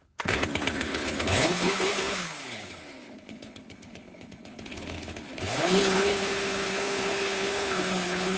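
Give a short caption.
Stihl MS 462 two-stroke chainsaw running.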